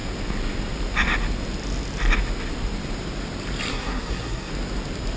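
A hooked steelhead thrashing at the water's surface: four brief splashes spread over a few seconds, faint over a low steady rumble.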